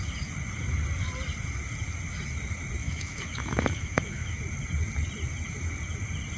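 Night-time chorus of insects around a flooded field ditch, a steady high-pitched trilling, over a low rumble. A couple of faint sharp ticks come about four seconds in.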